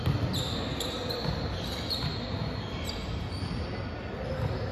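Indoor volleyball rally on a hardwood court: a few sharp thuds of the ball being hit, and short high squeaks of sneakers on the floor, echoing in a large gym hall.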